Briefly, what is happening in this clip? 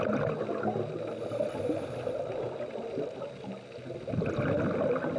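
Scuba diver's regulator breathing recorded underwater.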